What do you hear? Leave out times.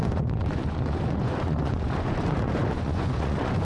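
Steady wind rush buffeting the action camera's microphone while riding a Vespa GTS 300 scooter, with the scooter's engine running underneath.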